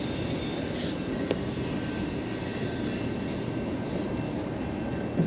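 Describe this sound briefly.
Steady drone of a boat motor running, with a few light knocks and splashes from the wet magnet rope being hauled in.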